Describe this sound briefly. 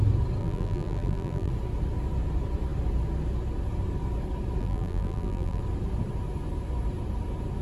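Low, steady rumble of a car driving slowly in traffic: engine and tyre noise.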